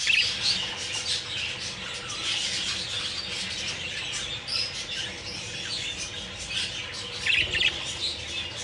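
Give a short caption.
Budgerigars chattering and warbling continuously.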